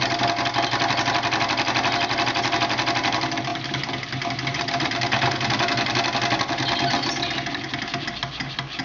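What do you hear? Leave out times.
Home-built gamma-type Stirling engine running.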